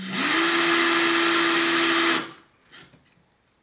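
Cordless drill spinning a pencil inside a hand-held pencil sharpener, shaving it to a point. The motor whines up about a third of a second in, runs steadily for about two seconds, then stops and winds down.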